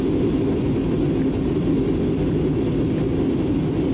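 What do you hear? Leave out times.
Steady, unchanging low drone inside the passenger cabin of an Airbus A320neo airliner: engine and airflow noise.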